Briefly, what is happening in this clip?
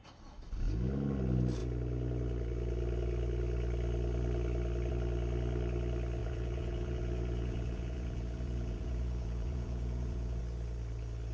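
A 2012 BMW 335i's turbocharged 3.0-litre straight-six cold-starting through its stock exhaust: a brief crank.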